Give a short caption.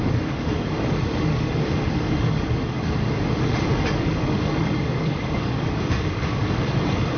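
Long freight train of container flatcars rolling past. The wheels clatter over the rail joints in a continuous, loud rumble.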